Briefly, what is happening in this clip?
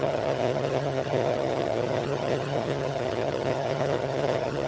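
A steady, unchanging mechanical rumble with a faint low hum underneath, like an engine or machine running out of sight.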